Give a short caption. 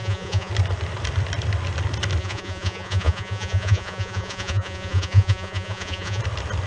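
OO gauge model Pendolino train running past on the layout: a steady low motor hum and track rumble.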